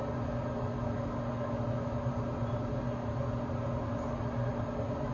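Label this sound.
machine hum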